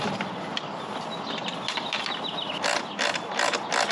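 A LiFePO4 battery being set down and pushed into a camper's battery compartment: a knock as it lands, a few clicks, then a run of evenly spaced clicks, about three a second, in the second half.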